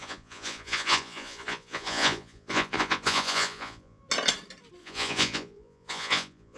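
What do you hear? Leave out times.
Leftover tile pieces clinking and clattering against one another as they are picked up and stacked by hand, in quick irregular clusters of knocks.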